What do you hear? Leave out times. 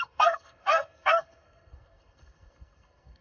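Young beagle barking while trailing a rabbit on its own.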